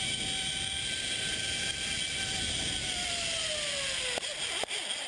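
Zipline trolley's steel pulleys whining along the cable over a rush of wind, the whine falling in pitch as the trolley slows toward the end of the line. Two sharp knocks follow, about half a second apart, just before it stops.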